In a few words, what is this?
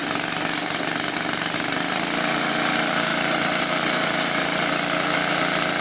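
air compressor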